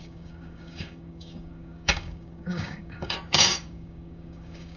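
Kitchen utensils and pans clinking and clattering: a sharp clink about two seconds in, then a few short clattering handling sounds, the loudest about three and a half seconds in, over a faint steady hum.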